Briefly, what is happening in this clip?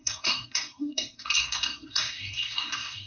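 Wire whisk stirring milk and cream in a stainless steel saucepan, its wires scraping and clinking against the pan in quick, irregular strokes.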